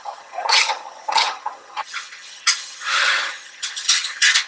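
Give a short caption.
Hands handling small workshop parts: scattered light metallic clicks and clinks, taps and short scrapes, with no steady machine sound.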